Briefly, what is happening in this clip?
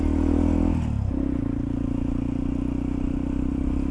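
Yamaha WR155R's single-cylinder four-stroke engine under way, its revs climbing.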